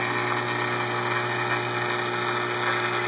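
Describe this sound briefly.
Reef aquarium pumps humming steadily, with circulating water moving and trickling at the surface.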